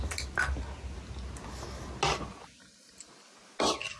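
Scattered sharp clicks and taps from eating with a small spoon and handling sweets: a few light clicks in the first second, then two louder ones, a little past two seconds and just before the end.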